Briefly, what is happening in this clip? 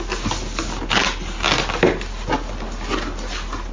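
A cardboard shipping box being opened by hand: packing tape pulled off and cardboard flaps scraping and knocking in short, irregular noises.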